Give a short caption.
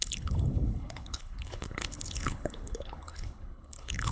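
Close-up ASMR mouth sounds right at the microphone: a steady run of wet clicks and pops from lips and tongue.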